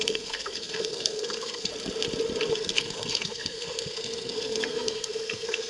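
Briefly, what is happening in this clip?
Underwater sound through a camera's waterproof housing.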